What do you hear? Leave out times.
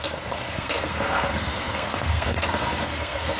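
Battered boiled-egg pieces deep-frying in hot oil, a faint steady sizzle, with a few sharp clicks of metal tongs and a wire skimmer against the pan.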